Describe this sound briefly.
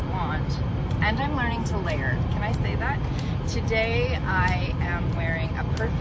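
A woman talking over a steady low rumble of road noise inside a moving car's cabin.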